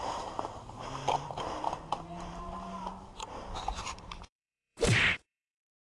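Trek Session 9.9 downhill mountain bike rolling down a dirt track, with a run of rattles and sharp clicks from the bike over the rough ground. It cuts off about four seconds in, and near the end comes one short, loud burst of sound.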